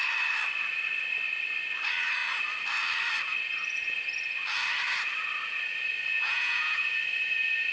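Rainforest animal chorus: a steady high-pitched drone, with short raspy calls about half a second long repeating every couple of seconds, two of them close together around two to three seconds in.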